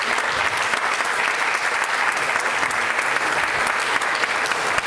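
Audience applauding with steady clapping, greeting a competing couple as they are called onto the dance floor.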